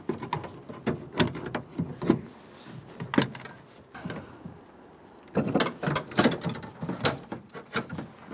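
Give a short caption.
Irregular plastic clicks, knocks and rattles in uneven bursts with short pauses, from a front door lock actuator being lifted, twisted and worked free of the window glass guide hook inside a car door.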